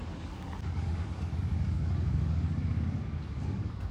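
A motor vehicle's engine running close by, a low rumble that grows louder about a second in and eases off near the end.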